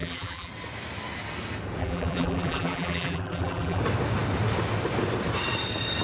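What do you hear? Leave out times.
Double-stack container cars of a freight train rolling past: a steady rumble of steel wheels on rail with clicks over the joints.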